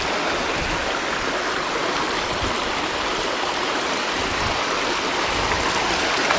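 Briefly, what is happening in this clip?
Wind buffeting a handheld phone microphone.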